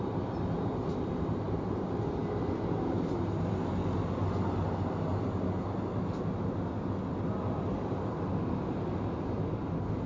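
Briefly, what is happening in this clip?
Boeing 767 jet engines as the airliner rolls out along the runway after touchdown.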